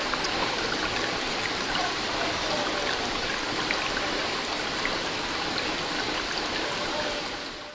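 Water running steadily in a trout hatchery box, with small drips and splashes, as a hose siphons the fry out. It fades out near the end.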